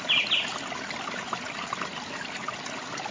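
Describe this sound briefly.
Water trickling steadily, with birds chirping in short runs of quick notes a few times; the chirps are the loudest sounds.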